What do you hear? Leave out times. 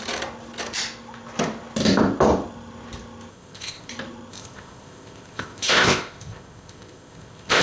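Pneumatic upholstery stapler firing staples into the wooden seat rails to fasten jute webbing: about a dozen sharp, loud shots, several in quick succession, with gaps of quiet between. Softer snips and handling sounds come between the shots as the webbing is cut with shears.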